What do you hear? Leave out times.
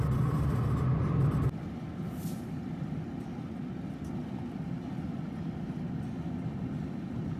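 Steady road and engine noise heard from inside a car cruising on a freeway.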